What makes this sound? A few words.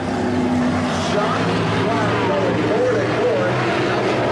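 race car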